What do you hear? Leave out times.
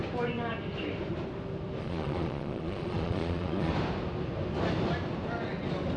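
Kawasaki R110A subway train running on its route, heard from the front car.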